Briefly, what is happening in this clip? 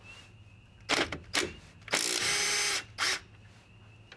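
A cordless power tool on the front brake caliper bolts, being loosened. It gives a few short blips.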